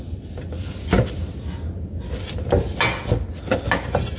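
Sharp clinks and knocks of an unbolted underbody bracket and a hand tool being worked loose by hand under a car: one knock about a second in, then a quick cluster of five or six in the last two seconds.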